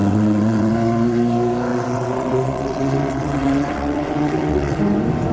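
Vintage motorcycle engine pulling away, its note rising gradually and then holding steady.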